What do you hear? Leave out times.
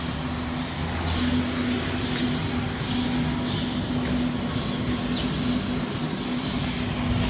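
Steady electric machine hum from a CNC wood router, with a few low pitched lines and a thin high whine above them.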